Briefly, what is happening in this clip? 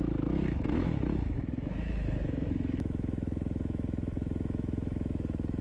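Motorcycle engine running under way, its note rising and falling with the throttle a few times.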